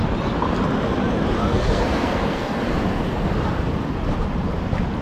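Wind buffeting the microphone outdoors: a steady rushing noise with an uneven low rumble, no distinct events.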